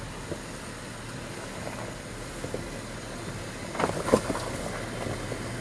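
Jeep Wrangler JKU engine running low and steady as the Jeep crawls down a rock ledge, with a few short knocks and scrapes of tires and underbody on rock about three and a half seconds in, one sharp knock the loudest.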